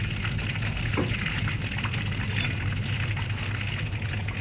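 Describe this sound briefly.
Starch-coated pork chop deep-frying in hot oil in a wok: a steady, even sizzle and bubbling of the oil.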